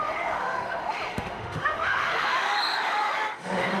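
Volleyball rally in an indoor arena: the ball is struck with a couple of sharp smacks about halfway through, over shouting voices and crowd noise. The sound drops briefly near the end.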